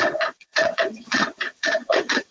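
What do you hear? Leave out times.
Wooden spoon stirring thick curry sauce in a pot.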